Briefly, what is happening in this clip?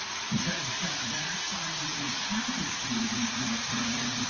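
Carpet cleaner upholstery tool sucking water and air through a fabric chair seat.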